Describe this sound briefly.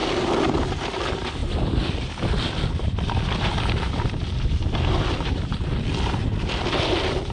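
Wind buffeting the action camera's microphone, with a snowboard hissing through fresh powder.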